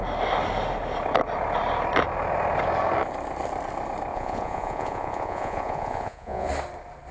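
GAZ-66 truck's engine running under load as it crawls over rough ground, with a few sharp clattering knocks. The sound changes about three seconds in. Near the end it drops away briefly before a steadier engine note comes in.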